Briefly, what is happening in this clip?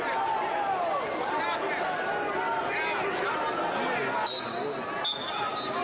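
Arena crowd and mat-side coaches calling out over a wrestling bout: many voices overlapping at once.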